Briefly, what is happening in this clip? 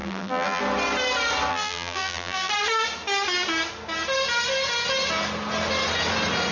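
Convoy of tow trucks driving past, their diesel engines running.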